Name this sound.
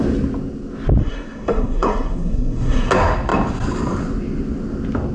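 rice paddle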